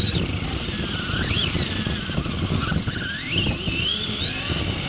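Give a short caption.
Large-scale RC truck driving, heard from a camera mounted on its chassis. The motor whines up and down in pitch as the throttle changes, over a steady rumble of tyres and drivetrain on pavement.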